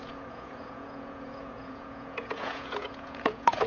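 Steady low hum of a small electric on-demand rain barrel pump running. About two and a half seconds in come a few sharp clicks and knocks as the garden hose is pulled out of a plastic watering can.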